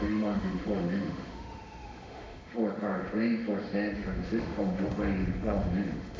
Ashby Bart station, Berkeley
Ashby Bart station, Berkeley
Berkeley, CA, USA, 20 November, 02:20